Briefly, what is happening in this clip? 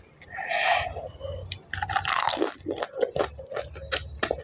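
Close-miked chewing of dahi puri, crisp hollow fried puri shells loaded with yogurt, crunching between the teeth in many quick, irregular clicks, mouthful after mouthful.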